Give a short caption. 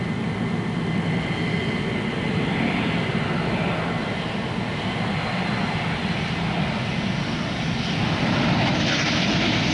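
Twin-engine F-15 fighter jets at takeoff power: a steady, more distant jet noise.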